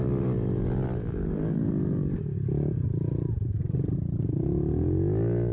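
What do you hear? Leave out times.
110cc four-stroke pit bike engine revving hard and backing off again and again.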